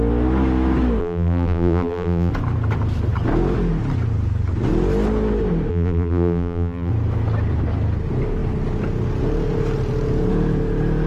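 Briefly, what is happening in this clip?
Off-road vehicle engine under constant throttle changes on a tight trail. Its pitch rises and falls again and again as it accelerates and backs off, with scattered knocks and rattles over rough ground.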